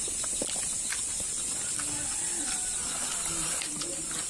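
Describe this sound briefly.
Close-up eating sounds: chewing and lip-smacking on stewed pig trotter and rice eaten by hand.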